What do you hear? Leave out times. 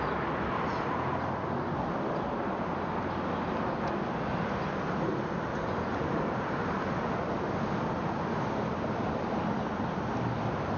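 City street traffic: cars passing on the street under the elevated rail line, a steady, unbroken rumble of engine and tyre noise.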